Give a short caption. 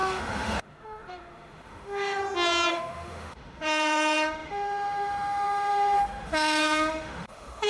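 A rapid series of British train horns from several different trains, mostly two-tone blasts that alternate a higher and a lower note, with some single held notes. The blasts come in short clips that are cut off abruptly one after another.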